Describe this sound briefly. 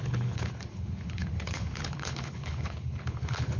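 Plastic packaging of a self-heating rice meal kit crinkling and rustling as it is handled and torn open, with scattered sharp clicks.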